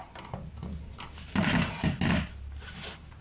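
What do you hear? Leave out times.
Screwdriver clicking and scraping on the terminal-block screws of a freestanding electric cooker, with gloved hands knocking and rubbing against the cooker's metal back, in irregular bursts and one sharp knock.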